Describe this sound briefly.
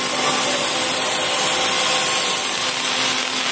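Steady hiss of a six-axis robot laser cutter cutting a pressed steel motorcycle part.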